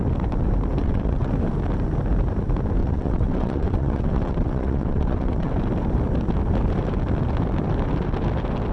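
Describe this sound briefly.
Steady wind rushing over the microphone, with the low drone of a moving vehicle underneath.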